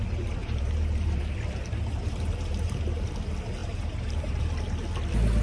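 Water sloshing and lapping against a boat's hull over a low steady hum. About five seconds in, the sound changes abruptly to a louder low rumble.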